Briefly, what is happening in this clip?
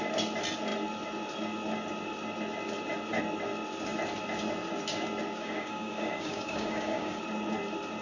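Small stamped metal filter parts clinking and clattering as they are handled.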